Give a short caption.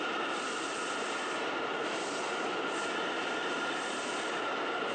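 Bombardier R179 subway train arriving along an underground platform: steady rumbling wheel-and-rail noise with a continuous high squeal from the wheels.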